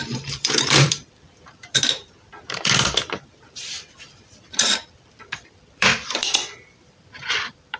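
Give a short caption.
Irregular clicks, taps and knocks of small parts and tools being handled on a workbench: the stereo faceplate's circuit board and a spring-loaded desoldering pump being picked up and set down. These are the sounds of getting ready to desolder the faulty volume control.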